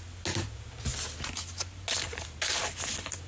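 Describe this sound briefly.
Cello-pack wrappers of trading cards being torn and crinkled, with scattered sharp snaps and clicks of card handling.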